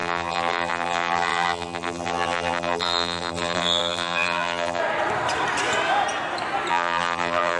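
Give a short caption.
Basketballs bouncing on a hardwood court amid an indistinct hubbub of many players' and spectators' voices, echoing in a large hall.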